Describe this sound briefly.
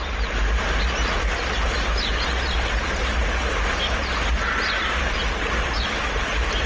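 Wind buffeting the microphone with a steady low rumble, and small birds chirping in many short calls throughout.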